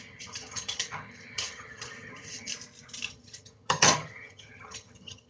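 Scissors snipping and a paper cupcake liner crinkling as it is cut and folded by hand, a string of small, irregular clicks and rustles. About three and a half seconds in comes one loud, short sound.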